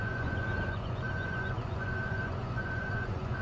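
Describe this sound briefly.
Heavy vehicle engine running with a deep steady hum.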